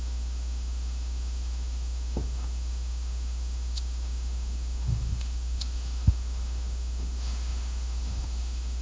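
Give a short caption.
Steady low electrical hum and hiss from a live microphone line.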